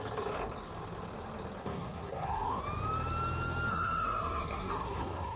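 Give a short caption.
Ambulance siren wailing.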